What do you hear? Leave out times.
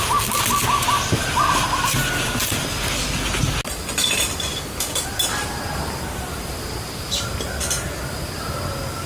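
Outdoor birdsong and insect ambience.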